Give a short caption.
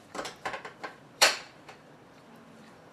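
Irregular clatter and knocks of a plastic blender jar and lid being handled on a countertop while food is loaded in. There are about a dozen sharp knocks.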